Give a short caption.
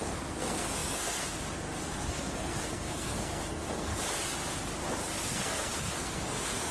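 Wind buffeting the microphone over the rush of water past a moving riverboat on a fast current, with a low hum underneath. The noise is loud and even, with no breaks.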